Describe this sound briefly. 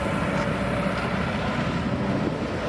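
Caterpillar tracked hydraulic excavator's diesel engine running while digging, its note swelling heavily under hydraulic load at times and easing off between, with occasional sharp metallic clanks.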